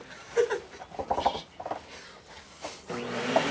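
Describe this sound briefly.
Scattered quiet clicks and rustles of handling.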